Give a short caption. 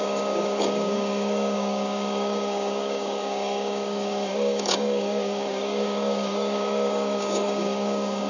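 Kioti DK6010 tractor's diesel engine running steadily under load while it drags a subsoiler shank through the soil, with a few sharp metallic clicks.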